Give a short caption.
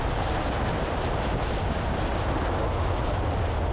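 A car driving: steady tyre rumble and wind noise, heaviest in the low end, with no sudden events.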